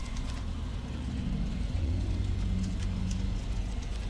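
A car engine running with a low rumble that grows louder about two seconds in, as a car drives up, with faint crackling over it.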